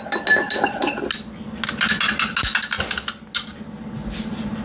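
Spoon clinking rapidly against a small bowl while stirring a thick mixture of hand soap, salt and body wash. There is a short pause about a second in, and the clinking stops a little past halfway.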